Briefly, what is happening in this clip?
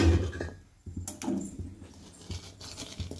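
Small siru kizhangu tubers dropped by hand into hot water in an aluminium pressure cooker: a few irregular splashes and knocks against the pot.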